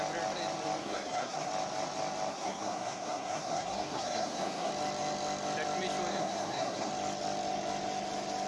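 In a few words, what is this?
bowl feeder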